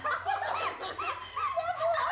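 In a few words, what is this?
laughter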